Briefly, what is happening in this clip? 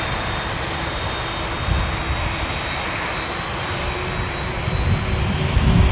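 Boeing 767 twin jet engines at takeoff power during the takeoff roll: a steady broad roar with a faint high whine.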